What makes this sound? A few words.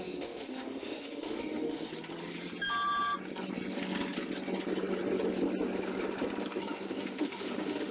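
motor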